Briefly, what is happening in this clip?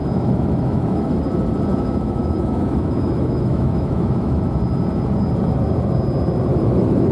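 Helicopter cabin noise heard from inside in flight: a steady, loud drone of engine and rotor.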